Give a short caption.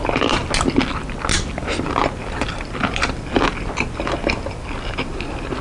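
Close-miked eating of saucy fried chicken wings: irregular crisp crunches of the skin and wet chewing and lip sounds, with a few much louder crunches scattered through.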